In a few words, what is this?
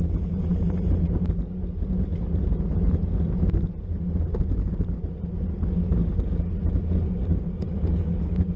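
wind noise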